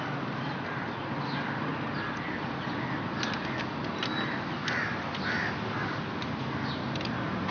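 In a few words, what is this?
bird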